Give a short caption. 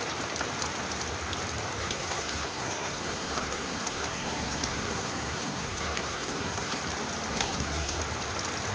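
Steady rain falling on a surface, an even wash of sound dotted with many small drop ticks.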